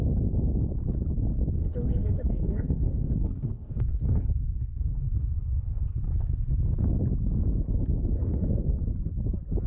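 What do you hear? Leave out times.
Wind buffeting the camera microphone on open water: a loud, steady, low rumble that runs on without a break.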